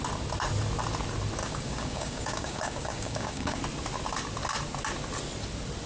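Scattered, faint small clicks and ticks of a precision screwdriver bit turning the tiny screws in the end cap of an aluminium Transcend StoreJet 25S3 drive enclosure.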